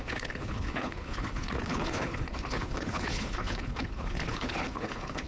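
Canyon Torque enduro mountain bike riding down a rocky dirt singletrack: the tyres crunch over loose stones and gravel, with many quick clicks and rattles from the bike and a steady low rumble throughout.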